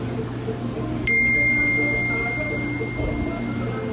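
A phone's notification chime: one clear, pure ding about a second in that rings on and fades slowly.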